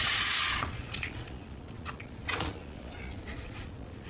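Foam board pieces being handled on a table: a short rubbing swish, then a few light taps and clicks as a strip is set down.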